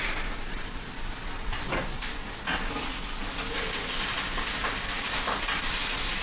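Felt-tip marker scratching across flip chart paper in a run of short, quick strokes as words are written out.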